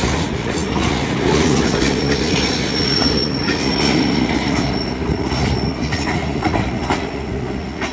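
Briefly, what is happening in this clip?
Empty centerbeam flatcars of a Norfolk Southern freight train rolling past, steel wheels clicking over the rail joints.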